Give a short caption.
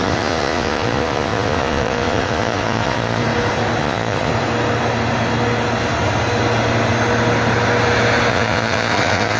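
Tractor with a front snow plow blade, its engine running steadily with a steady hum.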